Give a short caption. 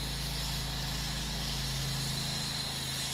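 Pressure washer engine running steadily, with the hiss of water spraying from the rinse wand.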